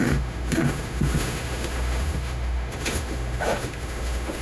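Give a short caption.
Hands opening a taped cardboard shipping box and lifting out a bubble-wrapped package: cardboard scraping and rustling.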